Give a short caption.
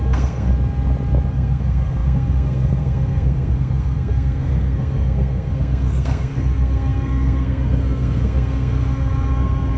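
Harbour tug's diesel engines running steadily, a loud low rumble heard on deck, with three short sharp clicks.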